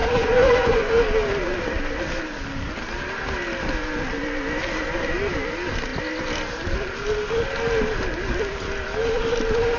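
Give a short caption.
Electric mountain bike's motor whining under pedal assist, its pitch wavering up and down with the pedalling.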